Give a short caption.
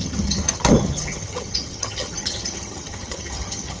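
Electric hand mixer beating an egg into creamed butter in a stainless steel bowl: the motor runs with a steady whine while the beaters rattle against the bowl.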